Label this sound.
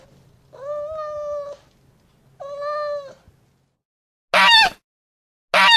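cat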